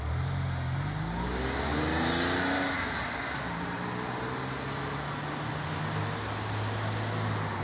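Porsche 911's flat-six engine accelerating away, its note rising for about two seconds, then dropping and running on at a steadier, lower pitch.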